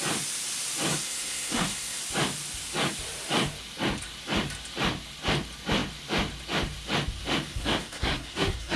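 Steam locomotive pulling away: a steady hiss of steam, then chuffs that start slow and quicken steadily, each with a low thump beneath it.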